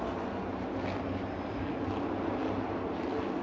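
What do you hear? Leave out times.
A pack of stock-car racing trucks running at speed around a short oval, their engines making a steady, loud, continuous drone.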